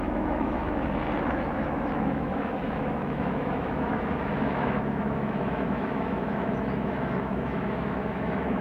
Soundscapes > Urban
Splott - Helicopter Flyby Birds Rumbles - Splott Beach
wales, splott, fieldrecording